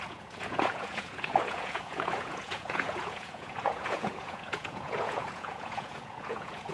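Rubber wellington boots wading through a shallow, stony stream, with a splash and slosh of water at each step, growing fainter toward the end.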